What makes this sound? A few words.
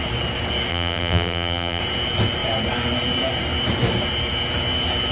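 stand mixer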